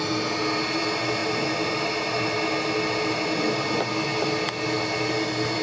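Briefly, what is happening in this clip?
Electric secondary air-injection pump on a GMC Envoy running steadily with a whirring whine, its outlet tube still connected to the air diverter valve. The technician reads the pump's struggling in this state as a sign that the diverter solenoid is not opening (trouble code P0410).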